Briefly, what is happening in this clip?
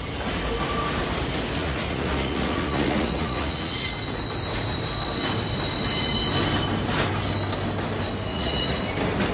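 Subway work train, a locomotive hauling flatcars, rolling slowly through an elevated station.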